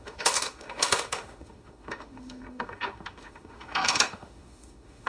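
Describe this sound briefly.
Wooden beads on a child's wire bead-maze toy clacking against each other and the frame as they are pushed along the wires, in sharp clicks at irregular intervals.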